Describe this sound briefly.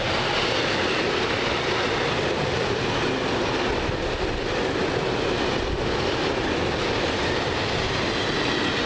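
Freight train wagons rolling past close by: a steady rumble and clatter of steel wheels on the rails, with a few sharp knocks along the way.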